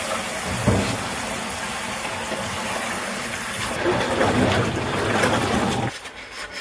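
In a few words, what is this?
dishwashing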